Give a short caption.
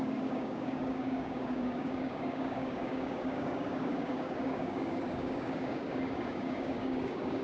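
ICE 2 high-speed electric train, Class 402 power car leading, pulling out of a platform: a steady hum with a constant low tone throughout.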